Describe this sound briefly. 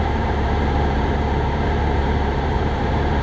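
Cessna 172 Skyhawk's piston engine and propeller droning steadily in flight, heard inside the cabin.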